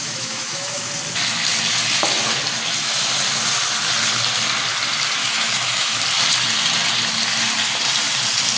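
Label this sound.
frying food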